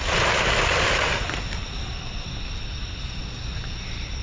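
A brief rustling hiss that swells and fades over about a second, near the start, over faint steady high-pitched insect buzzing.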